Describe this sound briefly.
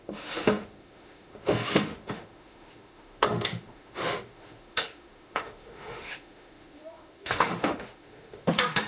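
A metal spatula scraping against a cake stand and a china serving plate, with dish clinks, as a cake is slid from one to the other.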